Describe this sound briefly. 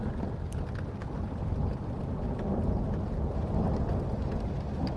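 Steady rain falling during a thunderstorm.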